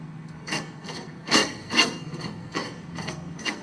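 Ratchet tie-down strap being cranked tight: a run of sharp metallic clicks about half a second apart, the loudest two near one and a half seconds in, over a steady low hum.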